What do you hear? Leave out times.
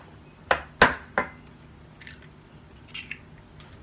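Eggs being cracked and tipped from a small glass cup into a glass mixing bowl: a string of sharp taps and clinks of shell and glass.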